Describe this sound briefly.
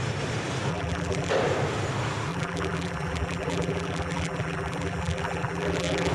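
Freight train of flat wagons loaded with steel coils rolling past, the wheels and wagons making a steady low rumble.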